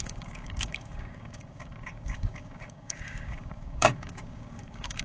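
Small clicks and knocks of fishing tackle being handled in a small boat, with one sharper click about three and a half seconds in, over a low steady rumble.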